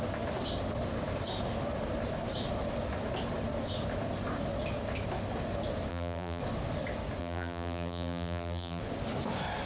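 Electric potter's wheel turning steadily with a low motor hum while a needle tool cuts into the spinning groggy clay. Short, high ticks recur about every half second, and there is one louder click near the end.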